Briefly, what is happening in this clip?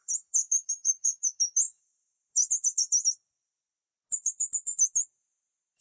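Very high-pitched, bird-like chirping.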